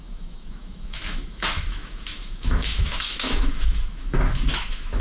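Footsteps and scuffing on a wooden cabin floor: an irregular run of short scuffs and low thuds that starts about a second in.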